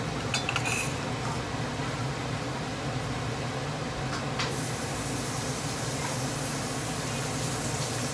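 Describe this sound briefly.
Chicken pieces frying in a pan of browned sugar over high heat, sizzling steadily over a constant low hum.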